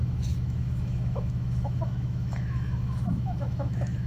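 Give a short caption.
A flock of laying hens clucking softly on and off as they forage, with a few sharp clicks. A steady low hum runs underneath.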